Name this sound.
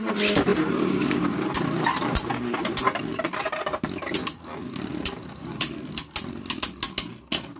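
spinning top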